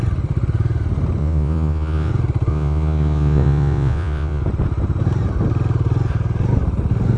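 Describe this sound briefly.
Bajaj Dominar 250's single-cylinder engine running at low speed on a bumpy dirt track, heard from the rider's seat.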